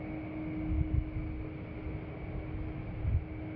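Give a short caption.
Twin J79 turbojets of an F-4EJ Kai Phantom.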